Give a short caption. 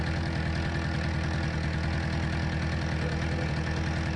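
Tomos Automatik A3 moped's small two-stroke single-cylinder engine running on its first start after reassembly.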